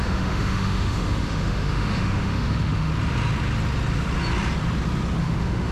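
Steady engine and road noise heard from a motorcycle moving slowly through heavy traffic beside trucks: a continuous low rumble of engines.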